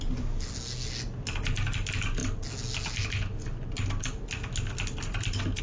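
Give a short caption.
Computer keyboard typing.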